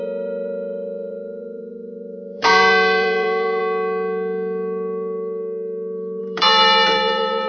La Ferté Vidam (Eure-et-Loir)
Église St-Nicolas
le Glas